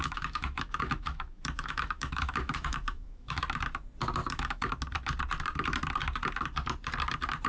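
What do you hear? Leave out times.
Fast typing on a MonstarGear NINJA87 mechanical keyboard with a steel plate and lubed Gateron Yellow (black top) linear switches. The keystroke clacks come in a dense stream, broken by a few short pauses.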